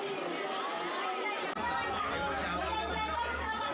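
Many voices talking over one another: the chatter of a crowd of devotees. A low hum comes in about halfway through.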